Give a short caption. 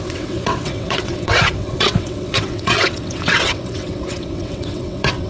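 Minced pork sizzling in hot oil in a wok.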